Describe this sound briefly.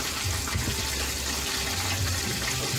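Chicken frying in oil, a steady sizzling hiss, with now and then a sharp click of a metal hand masher against a stainless steel bowl as soft boiled vegetables are mashed.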